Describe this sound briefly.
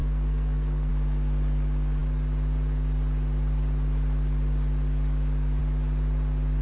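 Steady electrical mains hum: a low 50 Hz drone with its overtones, unchanging throughout.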